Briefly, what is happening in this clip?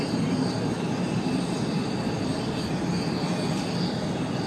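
Steady low roar of a large propane-fed flame burning in a big metal dish, the sound holding even throughout.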